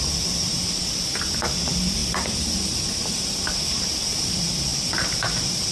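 A few light clinks of bowls against a stainless steel pot as ramen noodles and broth are scooped out, two of them close together near the end, over a steady high-pitched hiss.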